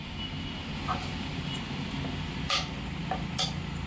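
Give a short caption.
A handful of sharp clinks from a steel spoon knocking against a pan and a stone mortar as cooked gongura (sorrel) leaves are scooped in, over a steady low hum.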